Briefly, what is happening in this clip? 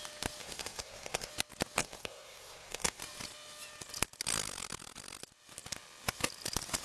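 Small metal bolts, nuts and washers clicking and tapping as they are handled and set down on a wooden workbench, in irregular taps.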